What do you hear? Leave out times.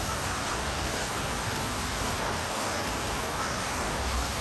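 Rain falling steadily, an even hiss that holds the same level throughout.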